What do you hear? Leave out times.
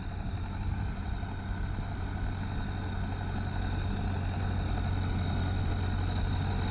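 Wheeled farm tractor's diesel engine running steadily while pulling a finger-wheel hay rake, growing louder as it comes closer.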